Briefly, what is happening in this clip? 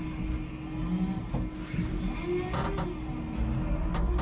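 Electric forklift running: a steady motor hum with a low whine that shifts in pitch as the truck moves back from the load.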